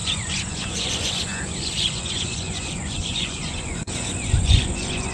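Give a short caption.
Crickets trilling steadily at a high pitch, with many short chirps layered over them.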